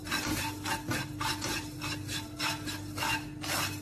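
Spatula scraping and stirring nigella seeds (kalonji) across the floor of a nonstick kadhai as they dry-roast, in repeated irregular rubbing strokes.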